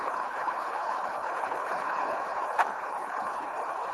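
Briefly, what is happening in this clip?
Steady rush of sea water washing around the rocks, picked up by a camera held at the water's surface.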